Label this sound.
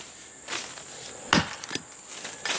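axe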